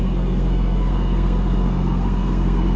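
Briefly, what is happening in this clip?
Farm tractor engine idling steadily, a constant low hum with a faint high whine above it.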